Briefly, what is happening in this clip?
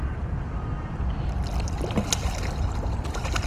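A hooked carp splashing and thrashing at the pond surface close to the bank while being played on rod and line.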